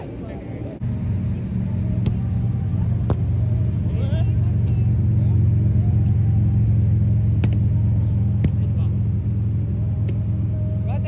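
A steady low engine hum sets in about half a second in and stays the loudest sound. Over it come about five sharp hits of a volleyball being struck by hand during a rally.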